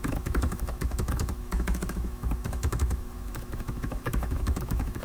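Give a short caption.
Typing on a computer keyboard: irregular runs of key clicks with short pauses between bursts.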